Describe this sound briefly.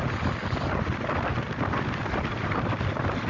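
Wind buffeting a handheld phone's microphone: an uneven, gusty rumble with no steady tone.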